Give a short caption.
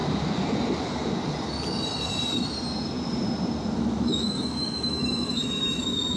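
London Underground S8 Stock train running into the platform and braking to a stop.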